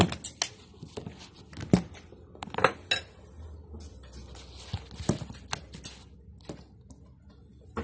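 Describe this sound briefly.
Chopsticks clinking and tapping against a porcelain bowl while noodles are picked up, in irregular sharp clicks.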